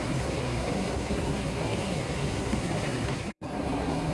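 Steady low rumble of a bus engine idling, with wind noise on the microphone; it breaks off for a split second about three and a half seconds in.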